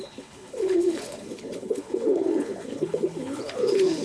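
Fantail pigeons cooing: several birds' low, wavering coos overlap, sparse at first and denser and louder from about two seconds in.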